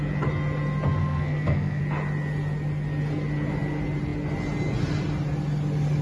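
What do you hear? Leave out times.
Eight-spindle, 32-tool CNC wood milling machine running.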